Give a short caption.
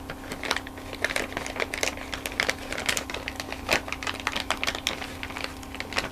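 Candy-bar wrapper crinkling and crackling in irregular clicks as it is handled and opened by hand.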